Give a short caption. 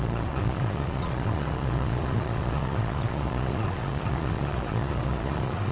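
A steady low hum over constant background noise, typical of distant traffic or a running machine.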